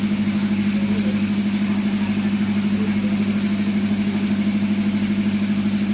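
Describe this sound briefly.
A boat engine idling nearby, a steady low hum that holds the same pitch and level throughout.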